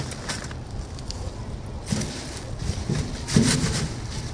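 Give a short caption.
Dry amaranth seed heads being rubbed and swept across a wire-mesh screen on a wooden frame, rustling and scraping as the seed is threshed out.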